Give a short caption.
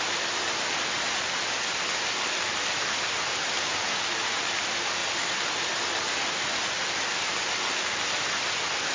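Steady rain, an even hiss with no single drops standing out.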